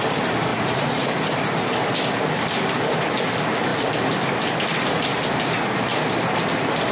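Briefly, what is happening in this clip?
Steady rain falling, an even hiss dotted with many small taps of individual drops.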